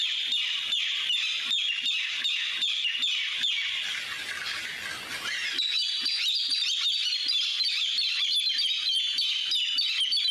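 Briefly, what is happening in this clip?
Barred rail calling.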